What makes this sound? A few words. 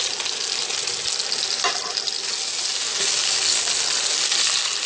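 frying chicken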